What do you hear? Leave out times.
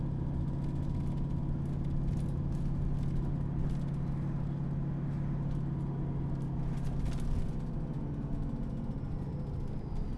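Dennis Trident double-decker bus engine thrashing, heard from inside the bus, with a steady droning note and occasional knocks and rattles from the body.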